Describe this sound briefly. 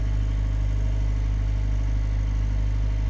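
Motor cruiser's engine running steadily under way, an even low drone heard from inside the wheelhouse.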